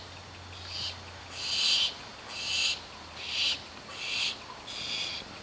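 Barn owl nestlings giving their hissing begging calls while waiting to be fed, a steady series of rasping hisses about one a second.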